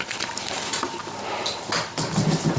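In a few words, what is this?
dog paws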